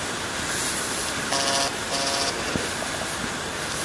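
Pet rabbit softly grinding its teeth (tooth purring) while being stroked, the sign of a happy, relaxed rabbit. Faint, with two short buzzy bouts about halfway through.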